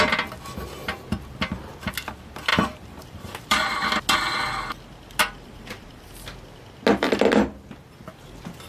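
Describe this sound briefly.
Small hard parts being handled on a workbench.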